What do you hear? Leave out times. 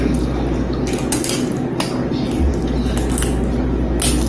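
Close-miked eating of a seafood plate: irregular sharp clicks and small crackles from handling and chewing the food, about a dozen spread unevenly, over a faint steady hum.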